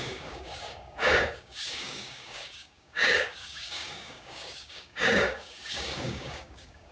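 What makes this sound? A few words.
breathing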